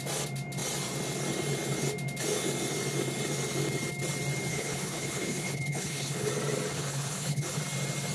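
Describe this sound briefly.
Powder coating booth and electrostatic spray gun running: a steady rushing air noise with a high whine and a lower hum.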